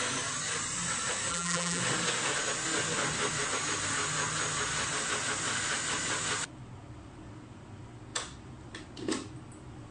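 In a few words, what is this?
food chopper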